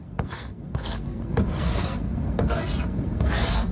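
Chalk writing on a blackboard: about half a dozen short scratchy strokes spread over a few seconds as an equation is chalked up.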